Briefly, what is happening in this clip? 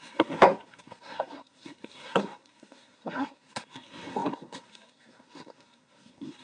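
Freshly milled wooden planks knocking and clattering as they are set down across a log roof frame, with footsteps in between. It is a string of irregular wooden knocks and thuds.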